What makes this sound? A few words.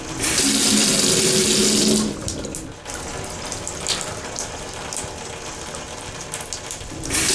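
water tap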